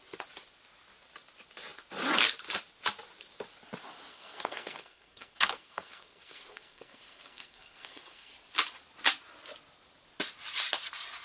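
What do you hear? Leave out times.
Unboxing noises from a cardboard box holding a stainless-steel fire bowl: irregular rustling and scraping of cardboard flaps and packing material, broken by sharp clicks and knocks.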